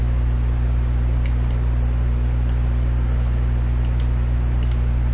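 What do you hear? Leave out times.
Scattered clicks of a computer mouse, a dozen or so at uneven intervals, over a steady low electrical hum.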